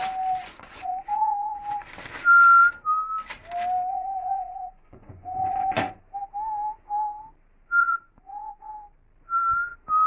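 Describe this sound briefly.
A person whistling a slow, meandering tune in long held notes that glide from one to the next.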